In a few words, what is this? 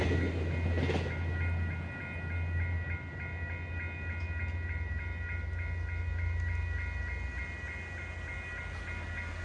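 train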